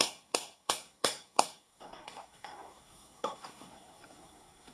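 Six quick, sharp metal-on-metal hammer taps, about three a second, on a screwdriver wedged against the shaft in a Bridgeport mill's J-head worm gear housing, trying to drive the shaft out. Then a few lighter clinks and one more tap.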